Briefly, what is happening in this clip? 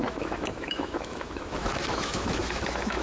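Eating sounds: chopsticks clicking against porcelain bowls, with irregular small clinks and chewing throughout.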